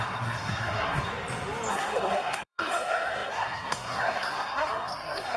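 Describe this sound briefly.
Basketball game in an echoing sports hall: the ball bouncing on the hardwood court amid boys' and onlookers' shouts and chatter.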